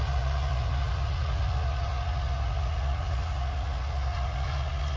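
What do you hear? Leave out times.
Compact tractor's engine running steadily under load in first gear at about 1500 rpm while it pulls a cultivator through the soil.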